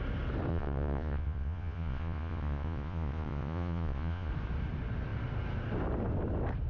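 Wind rushing over the microphone of a moving Honda ADV scooter, with its engine running underneath. The noise swells briefly about half a second in and again near the end.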